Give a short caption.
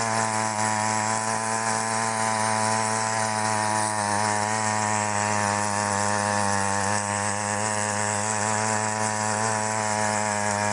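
Mini power weeder's small petrol engine running steadily at working speed while its rotary tines till the soil.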